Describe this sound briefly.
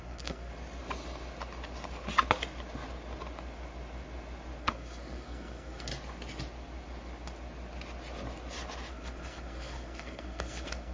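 Pokémon trading cards being handled and flicked through by hand.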